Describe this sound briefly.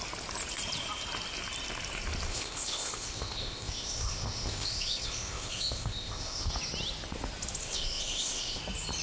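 Songbirds chirping and singing, with many short high calls and quick trills overlapping.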